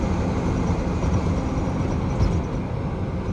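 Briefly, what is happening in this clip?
Ford L9000's Cat 3406 inline-six diesel engine running steadily under load while the truck's air brakes are fanned on and off.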